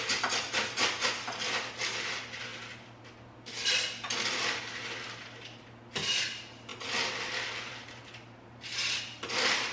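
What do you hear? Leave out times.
Ice scooped from a countertop ice maker and dropped into a stainless steel Stanley tumbler: rattling and clinking of ice in several bursts, over a steady low hum.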